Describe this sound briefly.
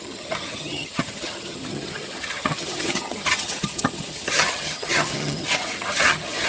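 Steel hand trowel scraping and tapping cement mortar while hollow concrete blocks are laid, in short irregular scrapes and knocks, with chickens clucking now and then.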